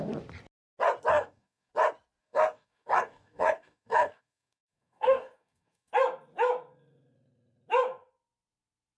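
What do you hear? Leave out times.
Doberman barking.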